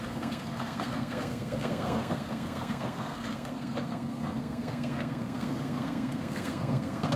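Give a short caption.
JCB backhoe loader's diesel engine running steadily.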